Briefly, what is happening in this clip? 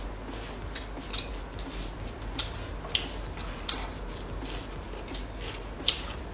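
Slurping spicy glass noodles from a cup.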